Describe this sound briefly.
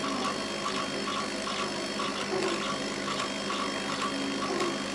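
CO2 laser cutter cutting a thin wood sheet: a steady hum of its air-assist pump and fans, with the moving head's motors whining in short, repeated starts and stops as it traces the cuts.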